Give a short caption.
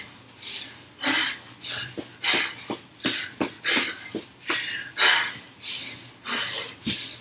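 A woman breathing hard in short, rhythmic puffs while doing jump squats and high knees, with a few sharp thuds as she lands.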